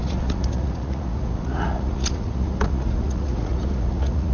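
Light clicks and scrapes of climbing rope and hardware against the tree trunk, over a steady low hum, with a faint distant voice about two seconds in.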